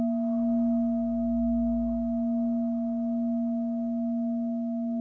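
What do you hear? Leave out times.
A sustained drone of steady pure tones, a low one and a higher one, pulsing slowly and fading gradually.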